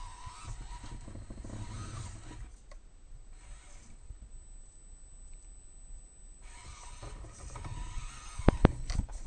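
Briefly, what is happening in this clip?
Axial SCX24 micro crawler's small electric motor and gears whirring in spurts as it crawls, with its tires scraping and knocking over logs and rock.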